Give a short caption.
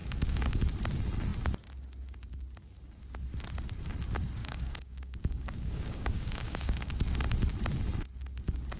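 Low, droning ambient soundtrack under a title card.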